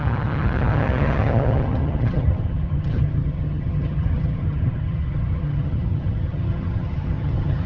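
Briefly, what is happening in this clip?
Road traffic: a steady low rumble.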